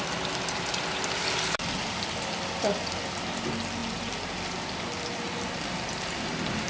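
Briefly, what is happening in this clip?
Flattened banana halves frying in melted margarine in a nonstick pan: a steady sizzle with fine crackling.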